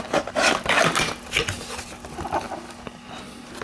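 A cardboard trading-card booster box being handled and its top flap opened: a quick run of light taps and scrapes in the first second and a half, then softer rustling.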